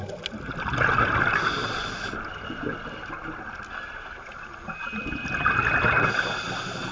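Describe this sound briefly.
Scuba divers' regulator breathing heard underwater.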